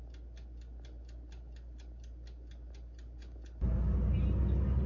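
Toaster oven's mechanical timer ticking steadily, about four ticks a second. Near the end it gives way to the louder, steady low rumble of a car cabin on the move.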